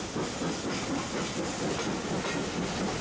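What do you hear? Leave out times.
Steam tank locomotive passing close by under power.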